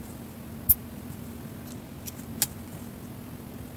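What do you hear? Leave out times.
Plastic Lego pieces clicking as they are handled and snapped together: about five sparse, sharp clicks.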